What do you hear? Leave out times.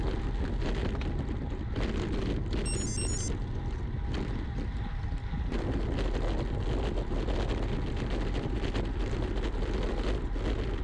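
Steady heavy wind rush buffeting a camera microphone while riding a road bike at speed.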